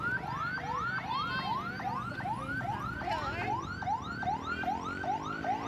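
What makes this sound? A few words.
ambulance siren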